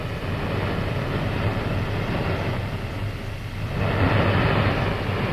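Steady rushing roar of a gas gusher blowing out of a drilling-rig wellhead, growing louder and hissier about three and a half seconds in.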